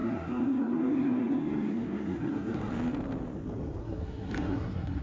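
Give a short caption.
Dirt bike engine running hard on a dirt track, heard from the bike itself.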